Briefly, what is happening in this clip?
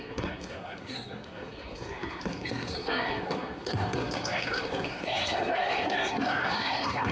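Basketball bouncing on a hardwood gym floor during play, with a steady hubbub of players' and spectators' voices echoing in the gymnasium.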